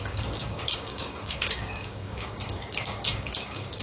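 Cumin seeds, carom seeds (ajwain) and bay leaves crackling and spitting in hot oil in a frying pan, irregular sharp pops several a second: the spices being tempered before the masala paste goes in. A single knock near the end.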